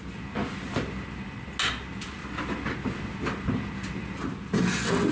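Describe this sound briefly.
Handling noises as a framed picture is carried and laid on a wooden drafting table.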